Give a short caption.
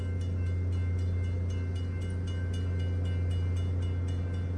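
Passenger train rolling through a grade crossing: a steady low drone with the crossing's warning bell ringing in a quick, even beat.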